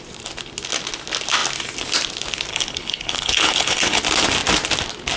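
Clear plastic bag crinkling around a rolled diamond-painting canvas as it is handled, in irregular crackles, the loudest about three and a half seconds in.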